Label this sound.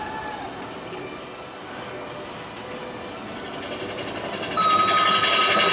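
roller coaster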